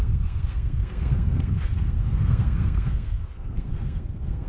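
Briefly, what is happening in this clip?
Heavy, irregular rumbling on the body-worn camera's microphone, coming and going in long gusts, typical of wind buffeting and movement as the wearer walks over grassland.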